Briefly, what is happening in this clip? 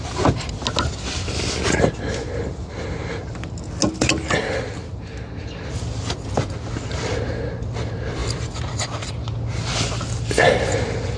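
Hands handling the plastic wiring connector at a VW Golf 7's brake light switch on the brake master cylinder: scattered sharp plastic clicks and rustling, over a steady low hum.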